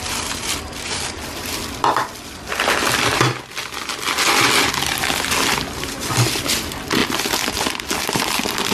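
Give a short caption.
Plastic crinkling and rustling from a plastic bag and disposable plastic gloves as dried shredded beef jerky is scattered by hand into a bowl.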